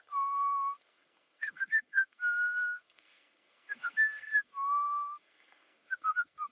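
A man whistling a simple tune: long held notes and runs of quick short ones, the same phrase twice over.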